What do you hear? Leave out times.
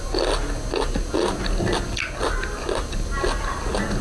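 Close-miked crunching and chewing of raw cucumber chunks, with wet mouth clicks, bite after bite.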